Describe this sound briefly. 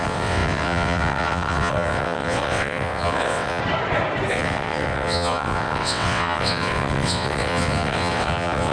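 Sports-hall din: overlapping chatter of many people, with scattered sharp knocks and thuds on the wooden floor, echoing in a large hall.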